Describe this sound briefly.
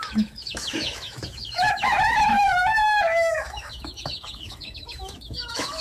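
Baby chicks peeping busily, many short high chirps.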